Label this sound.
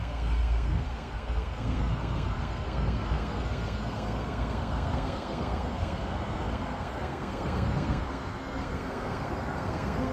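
jet airliner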